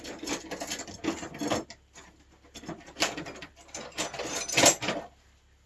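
Hands rummaging among small bike parts and packaging: irregular rattling and rustling in several spells, stopping about five seconds in.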